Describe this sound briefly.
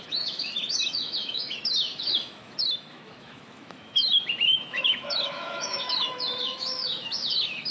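Lombok yellow white-eyes (kecial kuning) chirping: dense runs of quick, high, sweeping 'ciak' notes that come in bursts.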